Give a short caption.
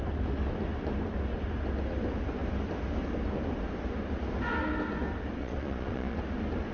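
Toei 5300 series electric train heard from inside the car while running at speed, a steady loud rumble of wheels on rail and the Mitsubishi GTO-VVVF traction drive.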